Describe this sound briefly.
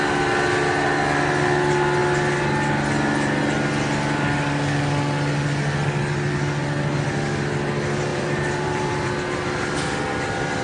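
V-fold tissue folding machine running at production speed: a steady mechanical hum with several held motor tones.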